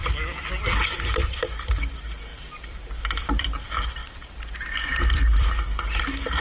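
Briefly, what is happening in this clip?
Uneven low rumble and knocks on a mountain biker's camera microphone as the bike stops and moves off.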